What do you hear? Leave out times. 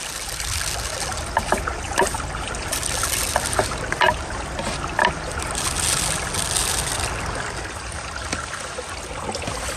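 A stream running and trickling steadily.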